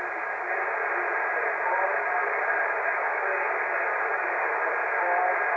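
Yaesu FT-450D HF transceiver's speaker hissing with 20-metre band static on single sideband. From about one and a half seconds in, a weak, barely readable voice of a distant station answering a CQ call comes through the noise.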